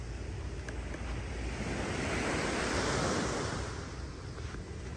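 Gulf of Mexico surf washing up the beach, swelling about halfway through and then easing off, with wind buffeting the phone's microphone.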